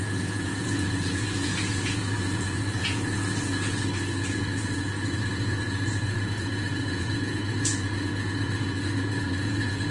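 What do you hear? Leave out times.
A steady machine hum with a strong low drone and a few thin, even tones above it, unchanging throughout, with a few faint clicks now and then.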